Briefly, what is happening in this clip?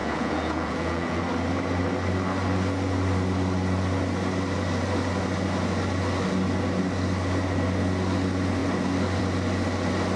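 Turboprop engine and propeller of a Coast Guard HC-144 Ocean Sentry at takeoff power during the takeoff roll.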